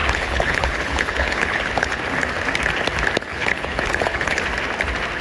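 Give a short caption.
Theatre audience applauding steadily, with many individual claps standing out, after a ballet variation ends.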